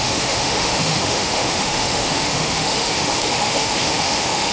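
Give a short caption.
Steady rush of running water into a koi pond, with a couple of faint ticks.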